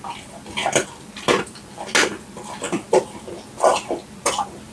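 A dog crunching small dry treats off a carpet: faint, irregular crunches about two a second, the loudest a little before four seconds in.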